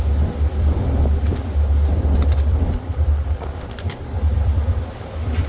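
Wind buffeting the phone's microphone, a loud uneven low rumble, with a few faint clicks as a dog chews and tugs at a plush toy.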